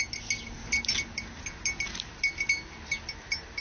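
Light metallic clinking with a short ringing tone, many quick irregular clinks: small bells on cows jostling as they feed at a trough.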